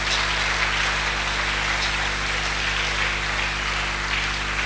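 Steady hiss with a low electrical hum underneath, from the church's microphone and sound system running between words.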